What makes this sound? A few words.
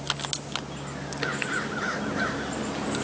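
clicks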